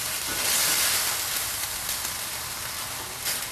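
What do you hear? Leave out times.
Mushroom, tomato and fresh-cream sauce sizzling in a stainless steel skillet over a gas flame, stirred with a silicone spatula, with a series of louder swishes from the stirring strokes.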